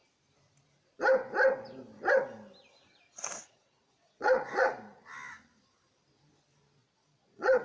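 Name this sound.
dog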